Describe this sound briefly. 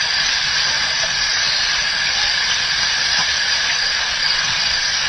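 Steady hiss with a constant high tone running through it, and no distinct events.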